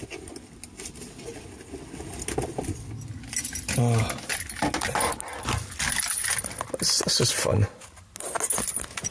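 Car keys jangling amid clicks and rattles of things being handled inside a parked car, starting about three and a half seconds in, with a couple of short murmurs from a voice.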